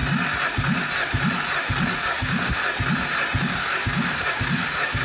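Jeep ECN 2.0-litre four-cylinder petrol engine being cranked on its starter motor for a compression test of the third cylinder. The starter whirs steadily, with an even, heavy pulse about twice a second. As the engine turns over, that cylinder builds to 12 kg/cm², the same as the others.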